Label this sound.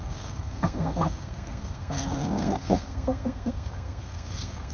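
chicken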